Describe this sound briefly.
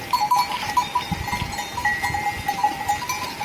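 A flock of sheep on the move with their bells ringing steadily, broken by a few short low rumbles.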